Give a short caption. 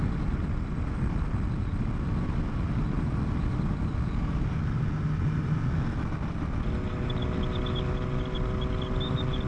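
BMW S1000RR inline-four sport bike engine running under way at road speed, heard from the rider's helmet mic with steady wind rush.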